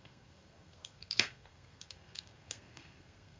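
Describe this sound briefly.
Rolled paper tubes rustling and scraping as they are woven by hand through the uprights of a small paper basket, with a wooden stick pushing them into place. Irregular short scratchy crackles.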